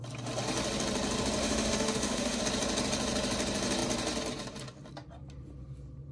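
Singer Featherweight sewing machine stitching a seam at a steady speed for about four seconds, then slowing and stopping.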